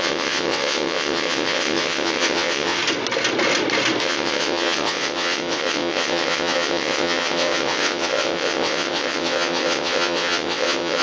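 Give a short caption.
Duplo business card cutting module running steadily: a fast, even clatter of its feed and cutting mechanism as cut cards drop onto the output stacks.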